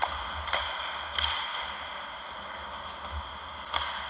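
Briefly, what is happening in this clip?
Ice hockey play around the goal: skate blades scraping the ice under a steady hiss, with a string of sharp clacks and knocks from sticks and puck.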